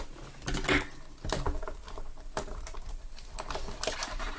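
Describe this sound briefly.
A 2022 Topps Gypsy Queen blaster box being handled and torn open by hand: crinkling and tearing of its packaging, with a few sharp rustles.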